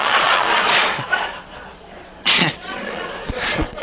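Audience laughter: a burst of mixed laughing that fades over about a second and a half, then two short breathy laughs near the end.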